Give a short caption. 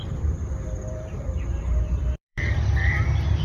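Outdoor rural ambience: a steady low rumble with faint, short chirping calls.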